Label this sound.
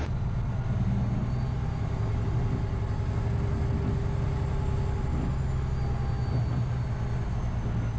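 truck engine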